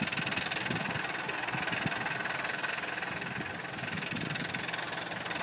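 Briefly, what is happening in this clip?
1907 Avery 18 hp undermounted steam traction engine working under load pulling a plow, its exhaust chuffing at a distance.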